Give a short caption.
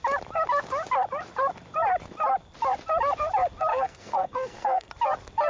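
A pack of beagles baying in a steady, overlapping chorus of short repeated calls while running a rabbit's scent trail.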